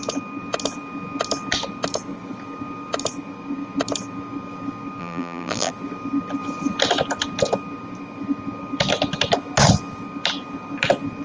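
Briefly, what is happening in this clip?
Computer keyboard keystrokes and clicks, sparse and irregular.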